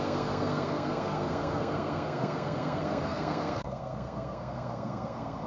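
Diesel engine of a Hino cargo truck running as it drives past, over road noise. A little under three and a half seconds in, the sound cuts abruptly to a quieter, lower rumble of heavy vehicles approaching.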